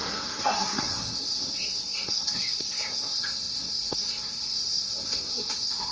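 Steady high-pitched chirring of insects, cricket-like, with a few short chirps over it.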